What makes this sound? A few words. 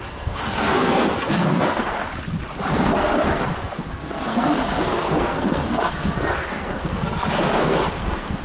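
sea waves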